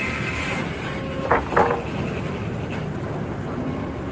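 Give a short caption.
Sawmill circular head saw cutting through a white oak log.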